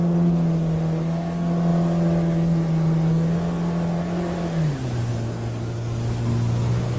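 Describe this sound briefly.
Mercury outboard jet motor running under way.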